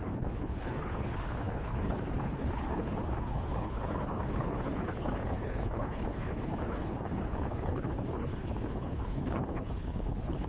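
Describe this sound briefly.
Wind buffeting the microphone of a camera on a moving bicycle: a steady, dense rushing noise.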